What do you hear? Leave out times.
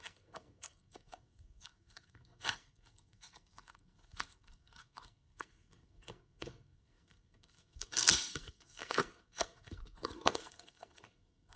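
Small plastic tubs of soft modelling clay being opened and the clay pulled out by hand: clicks of lids and crackly, peeling and tearing sounds.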